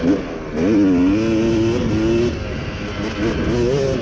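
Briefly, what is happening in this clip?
Dirt bike engine being ridden hard, its pitch climbing and dropping back again and again as the rider opens and closes the throttle.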